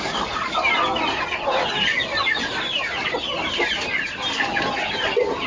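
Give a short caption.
A flock of chickens clucking and calling continuously, many birds at once.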